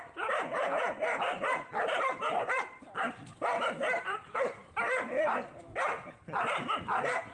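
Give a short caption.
Young dogs barking rapidly and without let-up, with yips and whines mixed in, as they bay at a tethered young wild boar.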